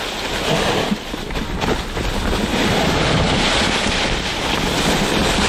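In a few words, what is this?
wind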